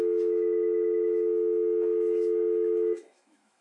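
Loud telephone dial tone on the call-in line after the caller's call has dropped: a steady two-tone hum that cuts off suddenly about three seconds in.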